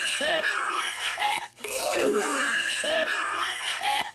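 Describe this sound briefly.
A man's raspy, hacking smoker's cough and wheeze, with strained voiced sounds that rise and fall in pitch.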